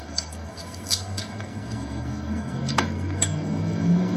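Chopsticks and a spoon clicking against ceramic bowls and a plate during a meal, a few separate taps. A low steady hum underneath grows louder toward the end.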